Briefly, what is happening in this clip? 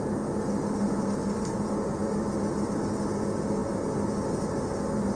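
Steady running noise of a Berner Oberland-Bahn train heard from inside the carriage: an even rumble with a steady low hum and a couple of faint ticks.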